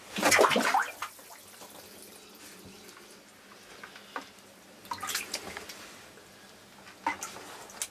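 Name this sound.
splash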